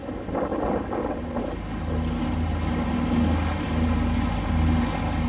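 Sailboat's engine running with a low hum that swells and fades from about one and a half seconds in. Wind gusts across the microphone and water rushes past the hull.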